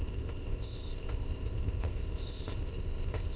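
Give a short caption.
Insects chirping without pause: a constant high trill with short trains of higher chirps repeating over it, above a low hum.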